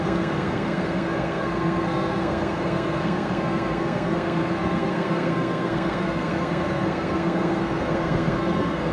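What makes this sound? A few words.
locomotive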